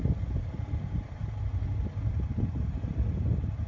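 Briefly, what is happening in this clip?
Side-by-side UTV engine running as the machine drives off across dirt and heads up a steep hill climb, over a constant low rumble.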